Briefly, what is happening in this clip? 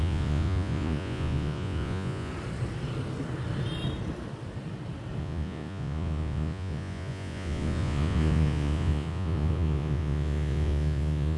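Motorbike and scooter traffic on a city street, engines running with a steady low rumble, heard from within the traffic on the road.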